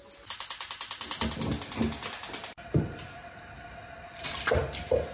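Kitchen utensil sounds at a stove: a sharp clink with a short ring, then a run of rapid, even ticks lasting about two seconds, then a few knocks of utensils against the pan.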